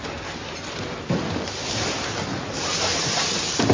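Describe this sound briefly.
A large wrapped futon rustling as it is carried into the room and set down, with a few light knocks.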